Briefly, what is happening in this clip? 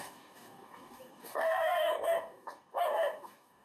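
A dog barking.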